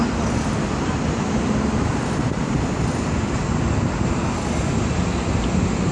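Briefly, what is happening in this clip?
Steady roar of road traffic, with a low engine hum rising out of it now and then.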